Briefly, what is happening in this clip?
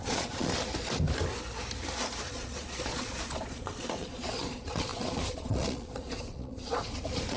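Plastic wrapping around a bicycle frame crinkling and tearing as it is worked out of a cardboard box, with scattered knocks and scrapes.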